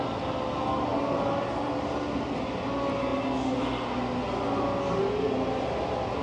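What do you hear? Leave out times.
Steady, droning background noise of a loud room, with held tones running through it. The light strokes of the knife on the whetstone are not heard above it.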